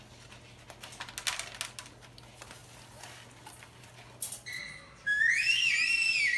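A dog crunching dry kibble from a plastic bowl, heard as scattered light clicks. About five seconds in, a loud, high-pitched, wavering squeal lasting about a second and a half.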